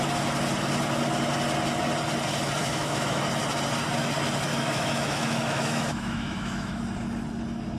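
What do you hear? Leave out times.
Claas Jaguar 880 forage harvester running under load as it chops maize and blows it into a forage wagon, with the towing tractor's engine running alongside: loud dense machine noise with steady engine tones.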